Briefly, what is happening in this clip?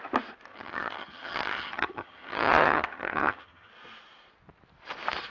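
A bobcat brushing and rubbing against a trail camera close to its microphone: rustling scrapes in four bursts, with a few sharp clicks.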